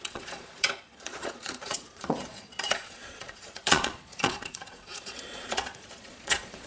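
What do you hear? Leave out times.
Irregular light clicks and knocks of small RC helicopter parts being handled as the main gear, with the tail drive belt looped around it, is worked into the frame.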